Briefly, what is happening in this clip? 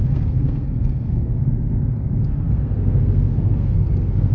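Steady engine and road rumble of a moving car heard from inside the cabin.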